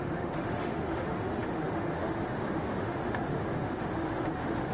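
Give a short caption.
Steady cabin noise of a Boeing 787-8 in flight, the rushing of airflow and its Rolls-Royce Trent 1000 engines with a faint steady hum. A few faint ticks.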